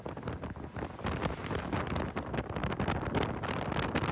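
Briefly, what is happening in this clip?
Wind buffeting the microphone on a moving motorcycle in traffic: a rough rushing noise that swells and drops in quick gusts.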